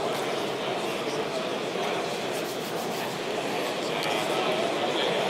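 Many men talking at once in pairs across a large, reverberant hall: a steady hubbub of overlapping conversation with no single voice standing out.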